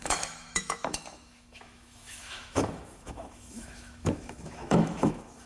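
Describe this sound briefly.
Plastic rear bumper cover being pressed and pushed by hand into its clips on the body: a series of sharp, irregular clicks and knocks.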